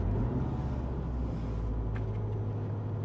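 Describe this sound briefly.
A 2008 Subaru Impreza's flat-four (boxer) engine starting from cold, heard from inside the cabin.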